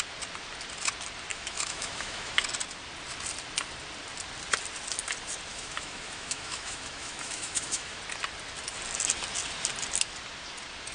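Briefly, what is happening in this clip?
Carving knife whittling a zelkova wooden spoon by hand: a run of short, irregular cutting clicks and scrapes as shavings come off the wood.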